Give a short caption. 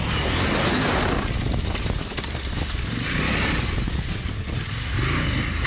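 Adventure motorcycle engine running while riding off-road, its pitch rising and falling with the throttle.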